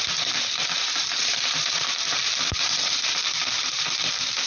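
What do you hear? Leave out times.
Tempeh slices frying in hot oil in a non-stick pan.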